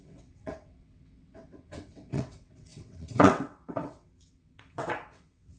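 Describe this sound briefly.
Short clicks and knocks of a small red-dot optic being worked off a gel blaster's top rail, with a screwdriver handled on a wooden table.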